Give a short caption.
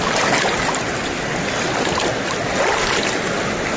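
Slow river water lapping at the bank.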